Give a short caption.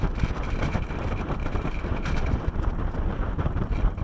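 Van's RV-8's piston engine and propeller running at low power while taxiing, picked up by a tail-mounted camera's microphone with heavy wind buffeting.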